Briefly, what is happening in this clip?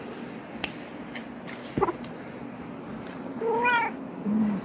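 Domestic cat meowing.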